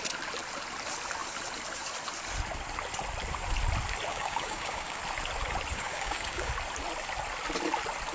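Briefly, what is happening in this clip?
Shallow mountain stream running over stones, a steady babble.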